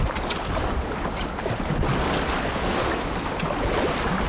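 Whitewater rushing steadily around a moving canoe, with wind buffeting the microphone and a sharper thump about two seconds in.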